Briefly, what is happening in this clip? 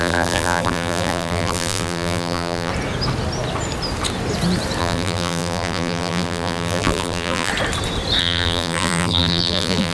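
Lake water splashing around a landing net held in the shallows.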